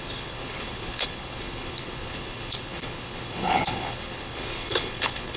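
About eight faint, sharp clicks and ticks at irregular intervals, the sharpest about a second in, from small metal parts being handled: the cassette deck's pinch roller spring being bent around a gauge pin to set the pinch roller pressure.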